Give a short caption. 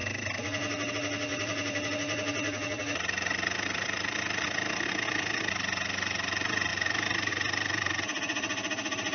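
Small benchtop milling machine running.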